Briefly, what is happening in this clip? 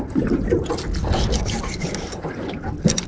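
A large knife cutting through a bonito frame on a metal bait board, making scattered small knocks and scrapes. Underneath runs a low rumble of water and wind around a small boat.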